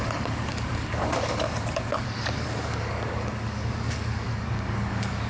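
Steady low outdoor hum with a few scattered knocks, one sharp knock about two seconds in and another near the end.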